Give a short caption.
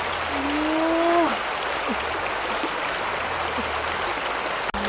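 Shallow river rushing steadily over rocks.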